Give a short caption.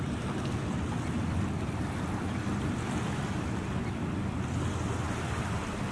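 Ocean surf washing onto a sandy beach: a steady rushing noise with a deep low rumble underneath.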